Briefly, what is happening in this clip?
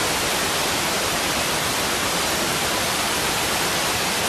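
Steady rushing white-noise sleep sound, an even hiss across the whole range.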